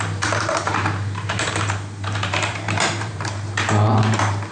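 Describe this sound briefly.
Typing on a computer keyboard: an irregular run of key clicks as text is deleted and retyped, over a steady low hum.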